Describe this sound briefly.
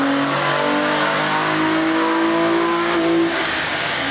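Honda Accord V6's 3.5-litre J-series V6 making a wide-open-throttle baseline pull on a chassis dyno.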